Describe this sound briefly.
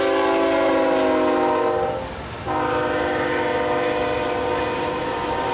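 Multi-chime air horn of a Norfolk Southern GE ET44AC locomotive leading a freight train, sounded as a horn show.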